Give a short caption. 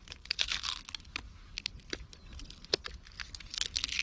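Irregular rustling and crinkling with many scattered sharp clicks, from clothing brushing against the microphone of a camera held close to the body.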